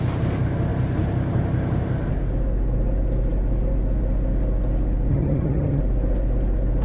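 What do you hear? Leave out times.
A steel motor sailor's inboard engine running steadily: a low rumble with a steady hum.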